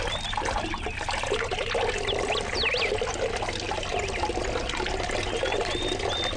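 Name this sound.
water feature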